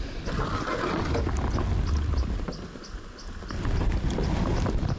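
Wind buffeting the microphone as a low rumble, with small knocks and rustles of movement in a kayak.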